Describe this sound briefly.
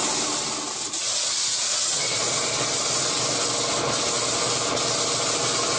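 Spray gun spraying the pearl mid-coat of a tri-coat pearl white: a steady, loud hiss of atomizing air with a steady hum beneath.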